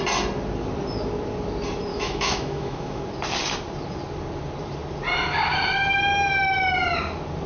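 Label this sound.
rooster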